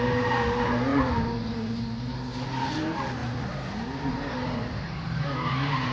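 Drift car engine running hard, its revs rising and dipping several times, over continuous tyre skidding, heard from inside the cabin during a tandem drift.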